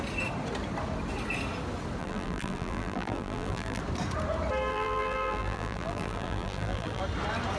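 A vehicle horn honks once, steadily, for just under a second about four and a half seconds in, over a street-stall background of voices and clatter. A little earlier there is a sharp knock, the loudest single sound.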